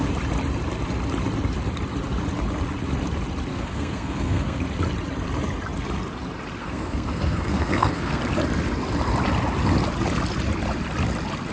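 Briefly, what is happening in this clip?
Standing water draining fast down a storm drain through a whirlpool, a steady rushing, swirling water sound as debris is drawn in.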